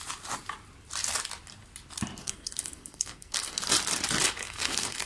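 Plastic packaging crinkling and rustling in irregular bursts as a miniature is unwrapped by hand.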